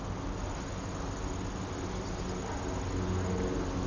Best listening results on headphones.
Vibrant choral voices of insects within stereo field, dotted bird vocalizations, air drones.
Recording and monitoring gear: Zoom F4 Field Recorder, LOM MikroUsi Pro, Beyerdynamic DT 770 PRO/ DT 1990 PRO.